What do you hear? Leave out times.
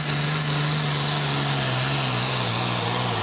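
Turbocharged diesel engine of an International hot farm pulling tractor running flat out under load as it drags the pulling sled, a steady heavy drone.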